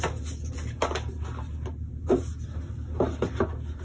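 Light taps and clicks of board-game pieces being handled and set into their box, about six small knocks spread out with three close together near the end, over a steady low hum.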